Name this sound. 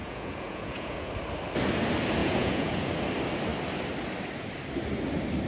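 ocean waves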